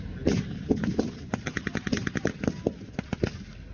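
Blank gunfire in a staged WWII battle: repeated single shots and a rapid machine-gun burst about a second in, over the low running of armoured vehicles' engines.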